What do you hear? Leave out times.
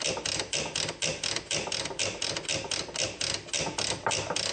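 Short hisses of contact cleaner sprayed through an extension straw into the receiver's controls.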